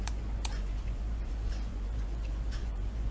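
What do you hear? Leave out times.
A few computer mouse clicks.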